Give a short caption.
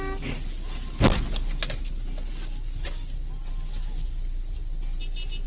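Steady rumble of a car on the road.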